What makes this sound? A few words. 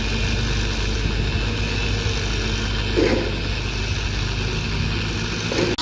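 angle grinder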